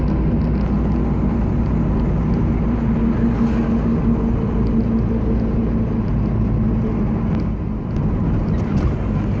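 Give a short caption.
Car engine and tyre noise heard from inside the cabin while driving on a highway.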